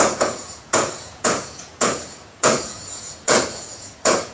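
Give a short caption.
Pen tapping and stroking on the glass of an interactive touchscreen display while letters are written.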